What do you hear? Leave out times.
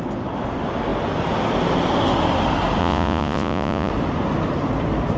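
City street traffic.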